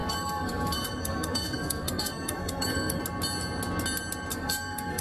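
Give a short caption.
Grade-crossing warning bell ringing steadily with evenly repeating strikes.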